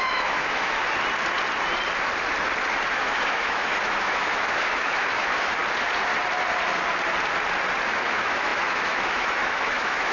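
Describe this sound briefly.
Large concert-hall audience applauding, a dense, steady clapping that holds at an even level throughout.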